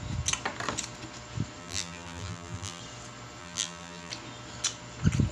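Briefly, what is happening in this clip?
Scattered light clicks and taps, about ten at irregular intervals, over a faint steady low hum.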